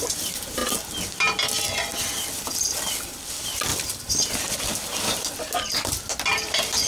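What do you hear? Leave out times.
Metal cookware and utensils clinking and scraping at a wood-fire hearth: pots, plates, a ladle and bowls being handled, in scattered sharp clinks.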